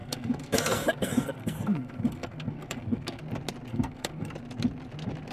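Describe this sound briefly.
Hail and rain drumming on a car's roof and windows, heard from inside the cabin: a steady patter broken by many sharp, irregular ticks of hailstones hitting.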